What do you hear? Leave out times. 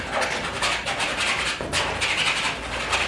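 Oil paint being scrubbed onto a canvas with a painting tool.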